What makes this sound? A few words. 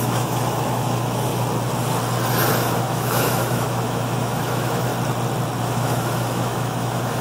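puppy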